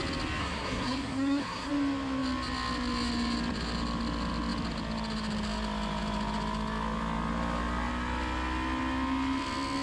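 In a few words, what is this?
motorcycle engine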